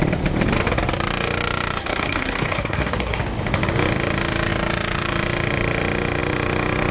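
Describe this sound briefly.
Yamaha RX King's two-stroke single-cylinder engine running while riding through slow traffic, really loud.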